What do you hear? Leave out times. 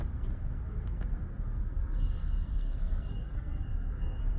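Outdoor ambience.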